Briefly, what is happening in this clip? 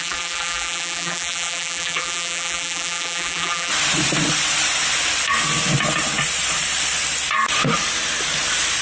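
Raw chicken pieces frying in hot oil and onions in a large aluminium cooking pot: a steady sizzling hiss, with scattered knocks and scrapes of a metal ladle against the pot as more chicken is tipped in and stirred.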